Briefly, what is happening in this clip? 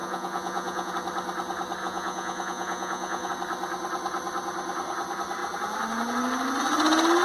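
Bafang G06 geared hub motor, opened up and running under power.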